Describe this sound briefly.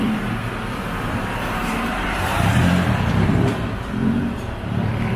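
Street traffic: the engines of motor vehicles passing close by, rising and falling in pitch.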